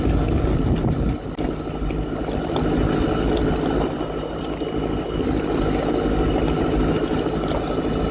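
A steady motor hum running evenly, with a few faint knocks.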